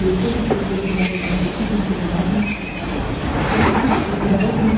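Passenger coaches rolling along a station track with a steady low rumble of the wheels. A thin, high, steady squeal comes in about a second in and fades near the end.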